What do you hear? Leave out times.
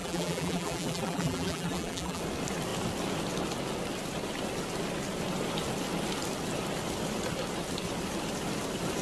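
Heavy rain pouring steadily.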